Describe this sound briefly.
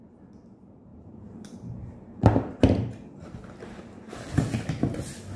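Cardboard box being cut open and handled: a blade scraping along the taped cardboard, with scattered knocks and rustling of the flaps.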